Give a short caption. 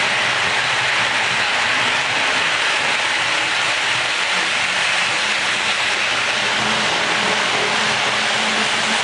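HO-scale model train coaches rolling past close by on the layout track: a steady, unbroken rushing noise of small metal wheels running on the rails.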